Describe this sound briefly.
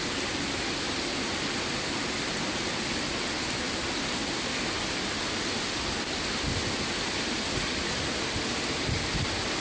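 Water jetting from a white PVC inflow pipe and splashing steadily onto the surface of a fish-rearing tank, a constant rushing hiss.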